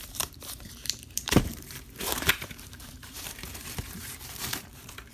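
Plastic shrink wrap crinkling and tearing as it is pulled off a Blu-ray steelbook case, in irregular crackles with a few sharper snaps, the loudest about one and a half and two and a half seconds in.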